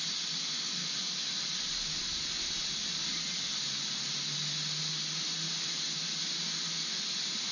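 Steady even hiss of background noise with no engine running, with a faint low hum coming in about halfway through.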